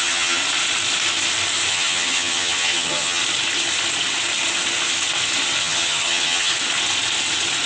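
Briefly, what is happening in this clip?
Chunks of onion and capsicum sizzling in hot oil in an iron karahi. The hiss starts loud as they go in and slowly dies down, with an occasional small crackle.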